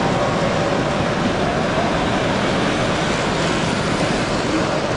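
Loud, steady background din of a busy exhibition hall.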